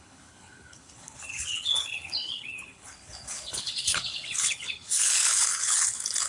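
Small birds chirping several times, followed by a loud rustling, scraping noise that peaks about four and a half to six seconds in.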